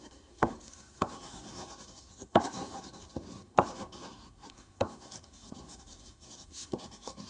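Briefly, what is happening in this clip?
Thick, chalky Stabilo Woody crayon pencil scribbling across an old book page in quick looping strokes, the waxy lead rubbing and scratching on the paper.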